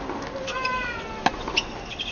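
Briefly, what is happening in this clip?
Tennis rally on a hard court.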